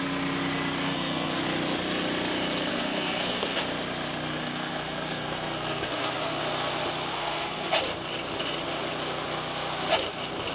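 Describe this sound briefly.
Walk-behind petrol snowblower engine running steadily while clearing snow.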